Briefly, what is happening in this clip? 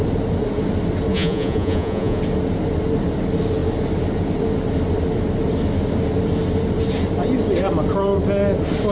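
Steady drone of welding-shop ventilation fans with a constant mid-pitched hum and a few light clicks.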